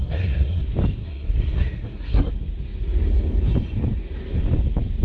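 Mauritanian iron ore freight train running, heard from on top of an open ore wagon: a steady deep rumble with irregular metallic clanks and knocks from the moving wagons.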